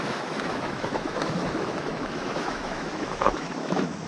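Steady wind on the microphone over small waves lapping against shore rocks.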